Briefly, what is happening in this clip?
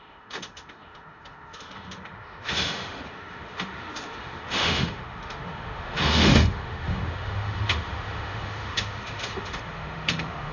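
Ratchet wrench clicking in about seven short bursts as bolts are run into the steel crossbar frame of a dredge's pontoons, with small metal clicks and knocks between the bursts.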